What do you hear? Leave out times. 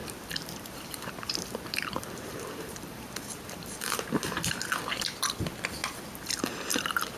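Close-miked mouth sounds of someone biting and chewing rotisserie chicken.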